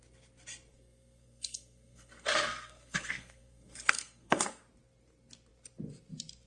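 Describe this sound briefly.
A folded sheet of paper being handled by fingers: scattered short crinkles and rustles as it is pressed and shifted.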